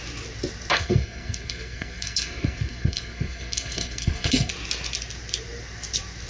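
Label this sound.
kitten paws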